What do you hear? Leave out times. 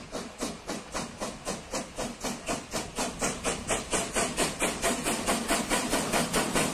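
Steam locomotive working a passenger train.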